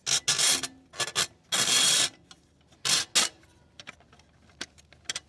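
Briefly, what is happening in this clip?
Glass canning jars with metal twist-off lids clinking and scraping against a metal autoclave cassette as they are set in place in rows.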